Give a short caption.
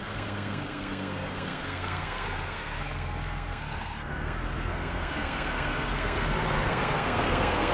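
Twin-turboprop military transport plane flying low on landing approach, its propellers giving a steady hum.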